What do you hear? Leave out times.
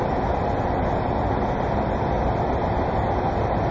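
Steady outdoor background noise with no distinct event.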